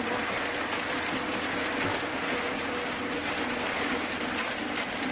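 Wet concrete with coarse gravel sliding out of a turning tractor-mounted cement mixer drum and falling into a trench: a steady gritty rush, with a steady hum from the tractor driving the mixer underneath.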